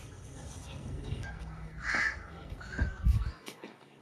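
A bird calls once about two seconds in, then gives a shorter call about a second later, over a low rumble that cuts off suddenly a little after three seconds.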